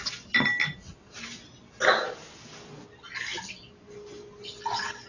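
Scattered rustles of cloth and clothing as a blindfold is tied on and shirt sleeves are rolled up: a few short, separate rustles, the loudest just over one and a half seconds in, with a brief squeak about half a second in.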